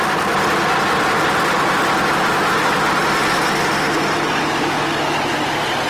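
22 HP Changchai water-cooled diesel engine driving a KL-230A pellet mill, running loud and steady with a constant low hum.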